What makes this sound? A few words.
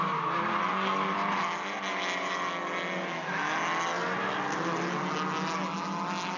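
drift car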